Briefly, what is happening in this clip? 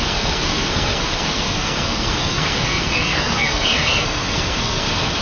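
Steady outdoor background hiss with faint songbird calls.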